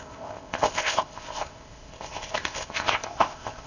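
Paper leaflets and a cardboard box rustling and crinkling as they are handled and lifted out, in short irregular bursts of rustles with small clicks.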